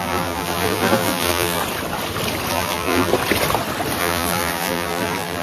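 Sea water washing against rocks, with wind blowing on the microphone.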